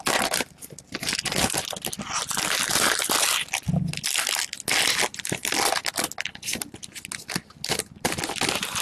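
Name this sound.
card packaging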